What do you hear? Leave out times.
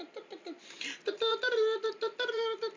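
A high-pitched voice singing a wordless dance tune in quick repeated syllables.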